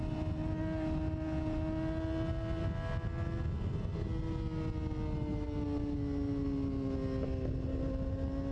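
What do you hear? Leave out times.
Kawasaki Ninja sport bike's engine running hard at steady high revs, heard from the bike's onboard camera with heavy wind rush. The engine note sags and picks up again a few times, as the throttle is eased and reopened.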